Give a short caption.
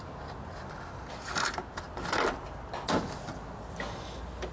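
Hand tools working a standing-seam metal roof panel edge: scattered metal clicks and short scrapes.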